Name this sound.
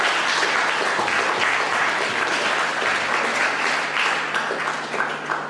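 audience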